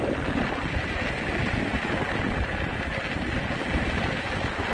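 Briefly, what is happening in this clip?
Wind buffeting the microphone over steady road-traffic noise.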